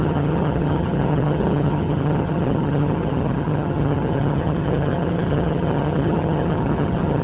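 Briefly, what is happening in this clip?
Car driving at a steady speed, its engine and tyre noise heard from inside the cabin as an even rumble.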